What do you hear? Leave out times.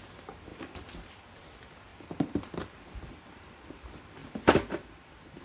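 Cardboard puzzle box being handled, with a series of sharp taps and knocks.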